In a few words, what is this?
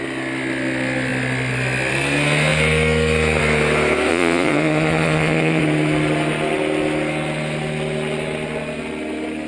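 paramotor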